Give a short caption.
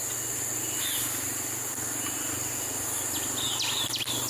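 A steady high-pitched insect drone, with a few short chirps here and there.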